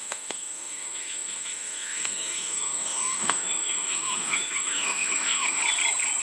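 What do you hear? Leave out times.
Insects droning on one steady high tone.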